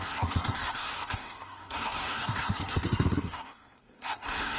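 Dirt bike engine running in uneven bursts with rapid low firing pulses, fading out about four seconds in and picking up again near the end, the pattern of a trail bike struggling to start or keep running on a climb.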